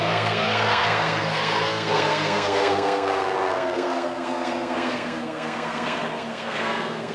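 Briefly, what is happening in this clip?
Propeller engines of three aerobatic Pitts Special biplanes flying in formation, running at high power.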